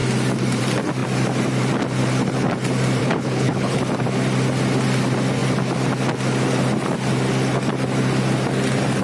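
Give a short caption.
Steady engine drone of a moving road vehicle heard from inside, mixed with loud wind and road rush from an open window.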